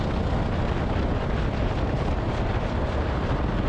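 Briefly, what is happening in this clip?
An 18 hp super kart's engine running at racing speed, heard onboard.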